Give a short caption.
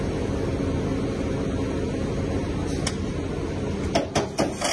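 Hidromek HMK220 excavator's diesel engine running steadily under hydraulic load while its VTN CI2000 shear works the scrap pile.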